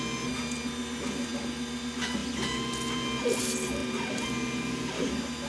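Tevo Tornado 3D printer powered on, humming steadily with a whine of several steady tones from its fans and motors. About three seconds in comes a short hiss of WD-40 being sprayed onto the Z-axis lead screw, with a few light handling clicks around it.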